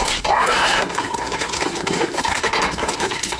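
Small plastic toddler tricycle rolling over paving slabs, its wheels rattling and clicking continuously. A short rising call cuts in about half a second in.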